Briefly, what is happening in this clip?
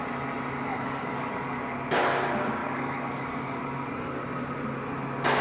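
Truck crane's diesel engine running steadily while it holds a load.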